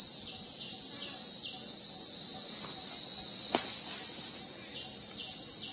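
Steady, high-pitched insect chorus, with a single sharp click about three and a half seconds in.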